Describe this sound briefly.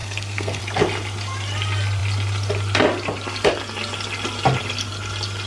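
Cumin seeds sizzling and crackling in hot oil, with a few sharp clicks.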